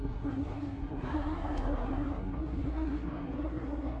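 Mountain bike rolling along asphalt at a steady speed: knobby Maxxis Minion tyres give a steady hum at one pitch, over wind rumbling on the action camera's microphone.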